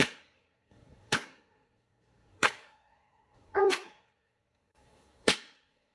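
Six shots from a .22 Long Rifle, fired at about one to one-and-a-half-second intervals, each a sharp crack with a short tail. A thin whining tone briefly follows the third shot.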